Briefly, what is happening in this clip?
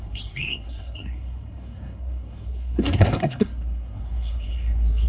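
Caged Chinese hwamei (laughingthrush) giving short sharp chirps now and then.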